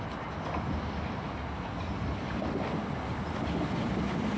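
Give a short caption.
A Southeastern Class 395 'Javelin' electric multiple unit running along the platform.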